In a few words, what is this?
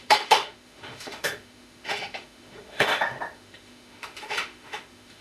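dishes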